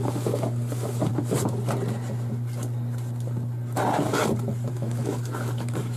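Plastic packaging rustling and crinkling while a box of paint bottles is unpacked by hand, with scattered light knocks, and a longer tearing rustle about three and a half seconds in. A steady low hum runs underneath.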